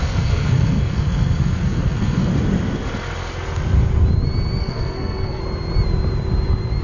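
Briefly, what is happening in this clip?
Wind buffeting the microphone of a phone carried on a moving motor scooter, with the scooter's engine running underneath.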